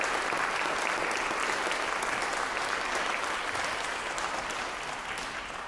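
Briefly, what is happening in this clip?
Audience applauding.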